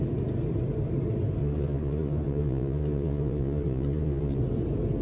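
Steady low roar of a jet airliner's cabin in flight: engine and airflow noise, even and unbroken.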